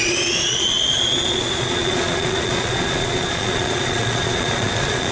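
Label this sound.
washing machine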